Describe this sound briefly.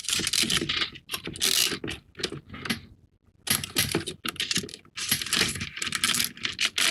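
Cardboard model-kit pieces rustling, clicking and scraping as hands push a ratline rigging piece into the ship's masts. The sound comes in irregular bursts.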